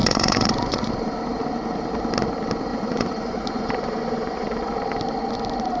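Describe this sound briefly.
Motorcycle engine running steadily while the bike cruises along, heard from a camera mounted low on the motorcycle.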